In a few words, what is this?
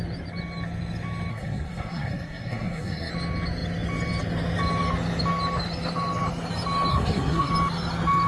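bulldozer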